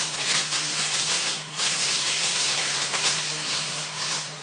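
Clear plastic accessory bags rustling and crinkling as they are handled, over a faint steady low hum.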